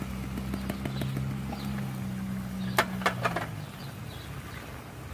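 Canned diced tomatoes and their juice being poured into a cast iron pot of sautéing vegetables, with three or four sharp taps of the tin can a little after halfway, over a steady low hum.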